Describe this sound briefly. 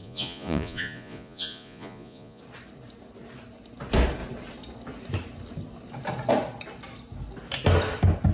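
Kitchen handling noises while lumpia are filled and rolled at the counter: irregular sharp knocks and clatters of dishes and utensils, with small taps and rustles between them, over a faint steady hum.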